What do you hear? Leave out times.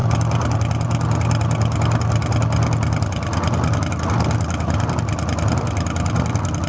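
Supercharged V8 of a dragster idling loudly and steadily.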